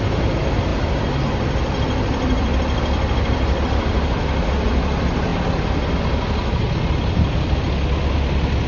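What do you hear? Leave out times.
Steady street traffic noise, a low rumble of vehicle engines with double-decker buses running close by.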